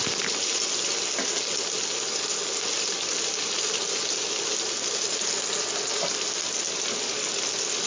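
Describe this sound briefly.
Hamburger patties and onions frying in a pan on an induction cooktop: a steady crackling sizzle.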